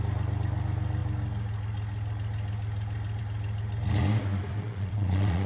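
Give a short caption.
Stock Ram pickup's V6 engine idling steadily at the tailpipe just after a cold start.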